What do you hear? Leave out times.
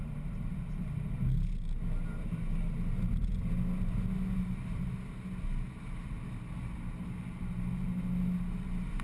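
BMW 1M's twin-turbo straight-six driven hard on track, heard from inside the cabin along with road and wind noise.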